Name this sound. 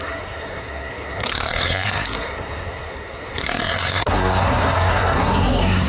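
motor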